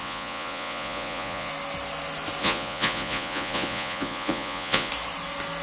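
Steady running hum of a heat gun, with sharp crackles of vinyl wrap film being stretched and pulled over a car bumper: a cluster from about two and a half seconds in, and one more about a second before the end.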